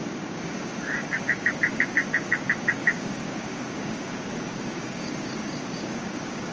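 A night animal's call, a rapid run of about a dozen short, even notes, about five a second, lasting some two seconds, over a steady rushing background noise. A few seconds later come four short, higher pips.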